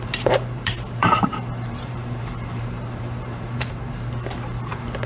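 Several small clicks and clinks of metal tools being handled on a jeweller's bench, the loudest about a second in, then a few faint ticks.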